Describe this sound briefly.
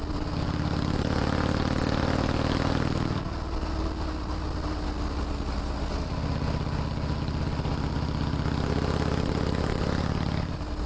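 2010 Harley-Davidson Road King Classic's V-twin engine running through Jekyll & Hyde aftermarket exhaust while riding.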